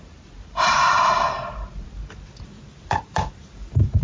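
A woman's long sigh, one breathy exhale about a second in. Two sharp clicks follow a little after the midpoint, and there are a few soft low thuds near the end.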